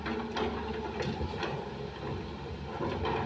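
Soil and stones from an excavator bucket dropping into a small dump truck's bed: a scatter of sharp knocks and clunks, over the steady drone of the Kobelco excavator's engine.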